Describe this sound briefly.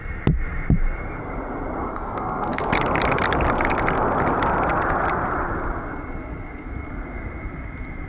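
Air bubbles rising through the water of a seaweed incubation tank, heard underwater through a camera housing.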